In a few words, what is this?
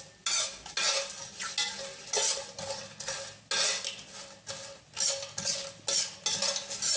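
stirring spoon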